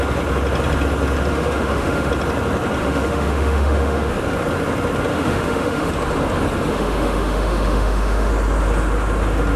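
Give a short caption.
Heavy diesel engines of asphalt-paving machinery running steadily.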